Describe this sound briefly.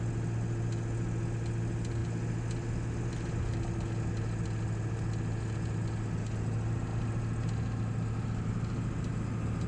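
Steady engine and road noise heard inside a moving vehicle's cab at highway speed.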